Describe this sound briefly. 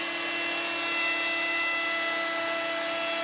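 Router in a router table running and cutting a rebate along a wooden strip as it is fed along the fence, with a dust extractor running steadily.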